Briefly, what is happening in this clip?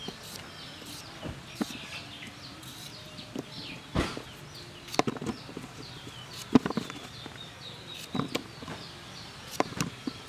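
A kitchen knife slicing fresh cucumbers held in the hand into strips, giving a series of irregular crisp cuts as the pieces drop into a plastic bowl. Faint chirping in the background.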